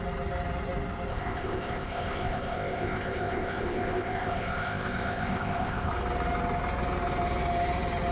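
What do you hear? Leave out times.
Diesel engines of a farm tractor and a JCB backhoe loader working under load as the sugarcane-laden trolley is hauled and pushed up the track.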